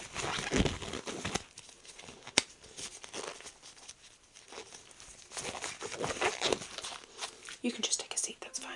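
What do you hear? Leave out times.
Close-miked nitrile gloves being pulled on and worked over the hands, crinkling and crackling with many small irregular snaps.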